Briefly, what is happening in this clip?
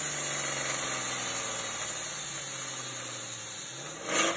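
Nissan Titan's VK56DE 5.6-litre V8 pulling hard through the gears on a quarter-mile drag pass, heard from under the truck by the rear axle. Its pitch climbs steadily.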